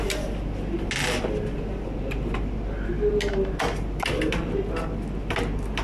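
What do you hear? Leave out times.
Irregular sharp clicks and knocks of a screwdriver and hands working on a laser printer's metal side frame and plastic parts while its screws are being taken out.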